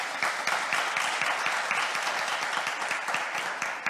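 Audience applauding, with many hands clapping at once.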